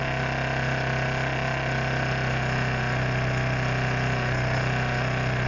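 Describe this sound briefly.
Scooter engine idling at a standstill.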